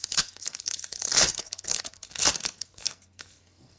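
Plastic wrapper of a trading-card pack crinkling and tearing as it is ripped open by hand: a quick run of sharp rustles that stops about three seconds in.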